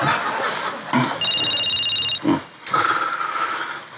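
Mobile phone ringing: a high, trilling ring about a second long, starting about one and a half seconds in.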